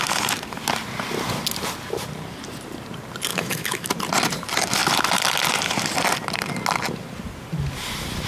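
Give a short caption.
A puppy and cats eating food scraps off the ground close by: quick crunching and chewing clicks in two busy spells.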